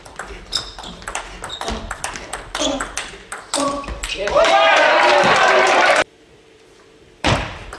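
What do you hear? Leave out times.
Table tennis rallies: the celluloid-type ball clicking sharply off the players' bats and bouncing on the table in quick back-and-forth strings, several rallies in a row with short pauses between points.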